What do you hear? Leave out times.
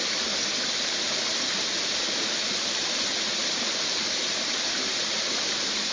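Shallow forest stream splashing down small cascades over rocks and mossy fallen logs: a steady, even rush of water.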